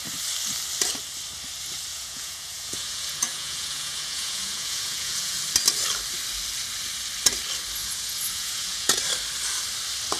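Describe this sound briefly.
Sliced radish sizzling in hot oil in a metal kadai while a metal spatula stirs and scrapes it, knocking against the pan with frequent sharp clicks.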